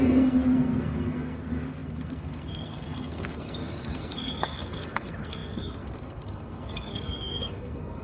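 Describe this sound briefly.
A flock of racing pigeons released from wooden baskets, their wings clattering and rustling as they burst out and take off, over a steady outdoor background.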